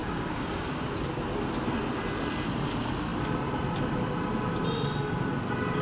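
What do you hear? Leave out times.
Steady rumble of vehicle engines on an airport apron, with faint whining tones held throughout.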